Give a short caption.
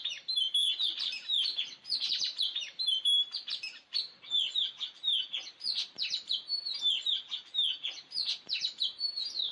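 Blue-rumped parrots (nuri tanau) calling.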